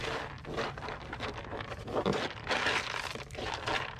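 Spilled dry dog kibble being swept by hand across a ribbed rubber floor mat at a van's door step and brushed out onto the ground, with many small irregular rattles and scrapes of the pellets.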